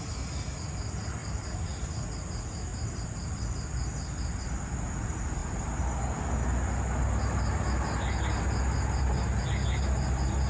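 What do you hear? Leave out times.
Crickets and other insects calling together: a steady high-pitched drone with a fast pulsing trill beneath it and a few scattered chirps.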